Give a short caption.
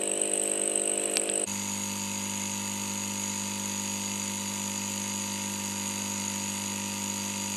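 Three aquarium air pumps, electromagnetic diaphragm types, each running steadily on its high setting in turn.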